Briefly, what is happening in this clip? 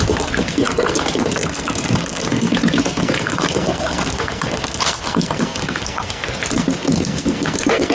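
Whole mackerel slapping and tapping on a wet plastic cutting board: a rapid, irregular run of wet slaps and clicks.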